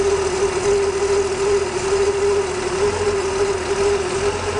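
1965 Ford truck's inline engine idling steadily, with a strong droning note held the whole time over a low rumble.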